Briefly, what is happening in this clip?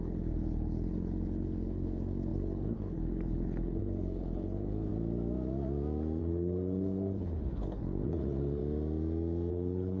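Motorcycle engine running, first at a steady low pitch.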